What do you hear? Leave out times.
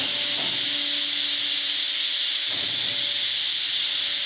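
Sawmill machinery running.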